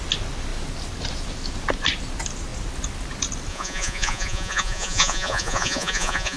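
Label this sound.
badger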